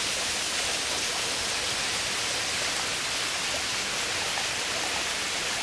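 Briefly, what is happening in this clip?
Water running at a mostly frozen waterfall.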